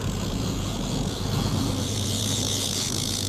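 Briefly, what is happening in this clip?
Boat engine running steadily at trolling speed.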